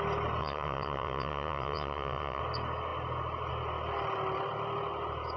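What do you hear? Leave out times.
Fiat 480 tractor's diesel engine running steadily under load while pulling a cultivator through the soil.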